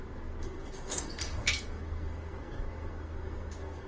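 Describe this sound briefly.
Small metallic clicks and clinks as a screw is turned by hand into the hub of a cast-iron sewing-machine treadle-stand flywheel.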